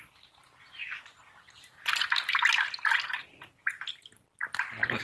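Water splashing and dripping in a plastic bucket as a hand works in it, in a loud spell from about one and a half to three seconds in and a few shorter splashes near the end.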